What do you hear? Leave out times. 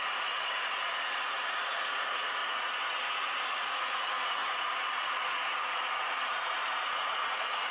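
Model train running on the layout: a steady mechanical rattle and whirr of motor, gears and wheels on the rails.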